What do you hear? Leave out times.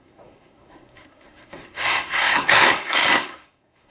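DeWalt cordless impact driver driving a pocket screw into a pine frame joint.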